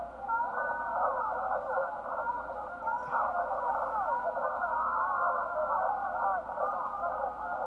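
Film soundtrack played back filtered to a narrow midrange band, which makes it thin and muffled; it is full of busy, overlapping gliding pitched sounds.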